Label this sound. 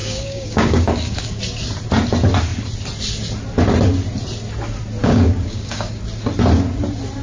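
ritual dance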